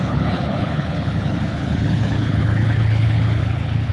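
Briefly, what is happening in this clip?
Road traffic with engines running.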